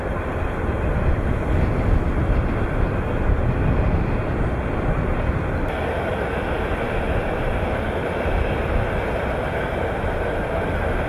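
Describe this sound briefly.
Steady rumble of heavy ore-handling machinery, with strong, uneven low-end energy throughout.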